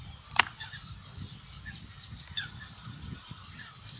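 A 20 mm fishing boilie snapping once as it is broken between the fingers, a single sharp crack about half a second in. A low rumble and faint bird chirps lie under it.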